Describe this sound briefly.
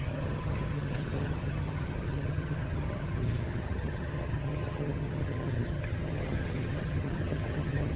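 Street traffic.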